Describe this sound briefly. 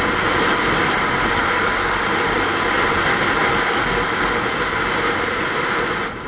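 Wind rushing over the microphone of a moving motorcycle, with the Bajaj Pulsar 150's single-cylinder engine running underneath.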